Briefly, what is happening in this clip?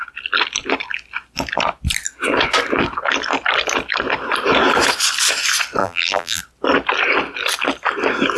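Close-up biting and chewing of a whole steamed Korean zucchini, in bursts of clicking mouth noises with short pauses between them.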